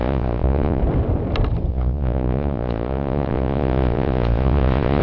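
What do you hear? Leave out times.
Airflow buffeting the microphone of a camera carried on a tandem paraglider in flight.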